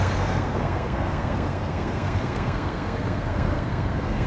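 Steady outdoor background rushing noise with a low hum underneath; a brighter hiss fades out about half a second in.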